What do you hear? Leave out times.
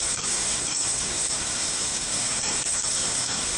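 Small birds pecking at seed on a snowy feeder table: a scattering of light, irregular high clicks and ticks.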